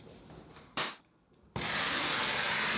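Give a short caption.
Mob griptape being rubbed and pressed onto a skateboard deck by hand: a run of short gritty rubbing strokes.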